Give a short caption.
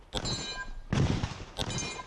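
Smith & Wesson M&P Pro Core pistol shots fired in rapid strings, often as quick pairs, in a competition stage.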